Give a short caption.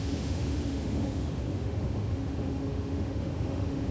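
Diesel train running steadily, heard from inside the driver's cab: a constant engine hum over a low rumble.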